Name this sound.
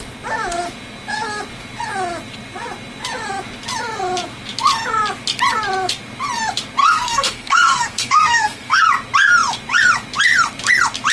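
puppy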